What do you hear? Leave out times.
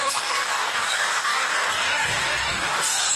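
Basketball bouncing on a sports-hall floor during play, with scattered short knocks over steady background noise.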